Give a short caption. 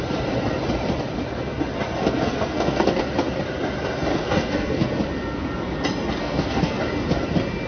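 Metra commuter train passing.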